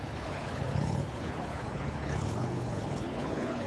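Motorcycle engines running on a crowded rally street: a low rumble that swells about a second in and again a little later, under the chatter of the crowd.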